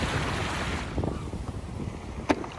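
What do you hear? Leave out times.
Wind buffeting the microphone over waves washing onto a sandy beach.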